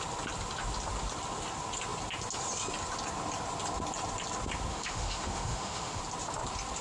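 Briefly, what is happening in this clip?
Two European badgers eating peanuts from a plastic feeding tray: irregular crunching and clicking as nuts are chewed and knocked about, over a faint steady hum.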